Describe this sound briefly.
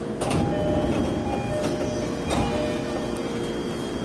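Inside a train carriage: a steady rumble and hum.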